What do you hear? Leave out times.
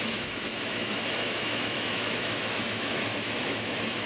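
Steady running noise of a New York City R160A subway car in motion, heard from inside the car: wheels on rail and running gear making an even rumble.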